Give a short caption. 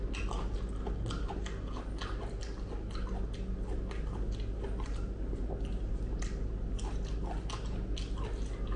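Close-miked eating of ripe jackfruit pods: biting and chewing the soft flesh.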